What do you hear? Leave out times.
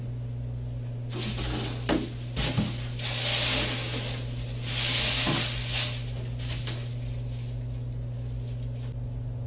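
Steady low hum of a small-room recording.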